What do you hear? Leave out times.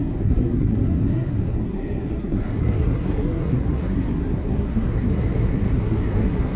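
Wind rushing and buffeting over the camera's microphone during a paragliding flight. A thin high whistle comes and goes several times, each time rising and falling gently in pitch.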